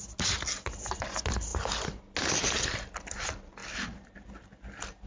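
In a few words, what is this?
fabric rustling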